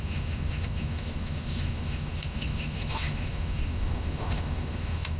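A bird calling a quick run of short, falling chirps, about three or four a second, that stops about halfway through. Under it runs a steady low hum, with a few sharp clicks and a brief lower call near the end.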